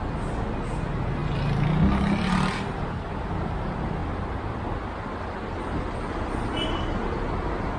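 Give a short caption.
Street traffic noise: a steady hum of passing road vehicles.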